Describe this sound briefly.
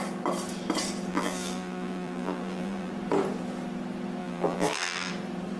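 Metal utensils clinking and knocking against pots and pans in scattered short strikes.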